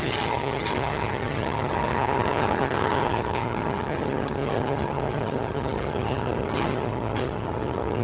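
Metro station hall din: a steady rumbling hum with faint steady tones and scattered clicks, and a heavy thump right at the start.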